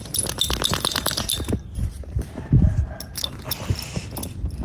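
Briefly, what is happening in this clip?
Metal tags on a puppy's collar jingling in a quick run of clinks as the dog moves, with footsteps crunching in snow.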